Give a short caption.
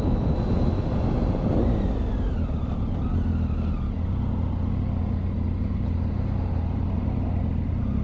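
Triumph Tiger 800's three-cylinder engine under way, heard from the bike with wind noise.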